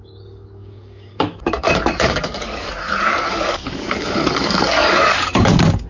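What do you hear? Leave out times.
Glass beer bottles and cans clinking as they are picked up.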